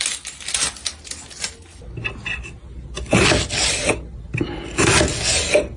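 Kitchen knife working an onion: quick short scrapes as the skin is trimmed off, then two longer, louder rasping slices through the onion onto a wooden cutting board.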